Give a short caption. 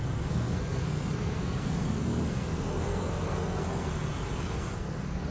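A 150 cc scooter engine running with road and wind noise while riding in city traffic.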